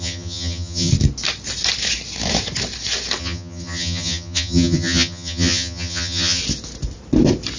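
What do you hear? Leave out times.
Foil-backed origami paper crinkling and rustling faintly in short, irregular crackles as it is creased and pressed flat by hand during a petal fold.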